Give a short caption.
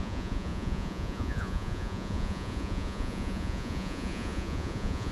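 Steady road-traffic rumble.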